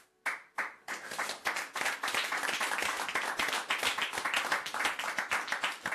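Small studio audience clapping: a few scattered claps at first, then dense applause from about a second in.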